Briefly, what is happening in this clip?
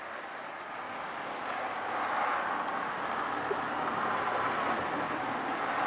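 Skateboard wheels rolling down a steep asphalt street: a rough, steady rolling noise that swells and fades as the riders come closer and draw away.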